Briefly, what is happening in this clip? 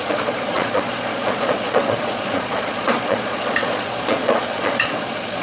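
Bosch Serie 6 front-loading washing machine tumbling a small load in the wash stage of its Super Quick programme: a steady motor hum with the swish of water.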